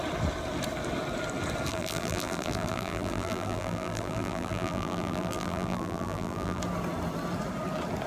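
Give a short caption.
Airwheel self-balancing electric unicycle rolling over pavement. A thin, high motor whine slowly drifts lower over steady tyre and wind noise, with scattered small ticks.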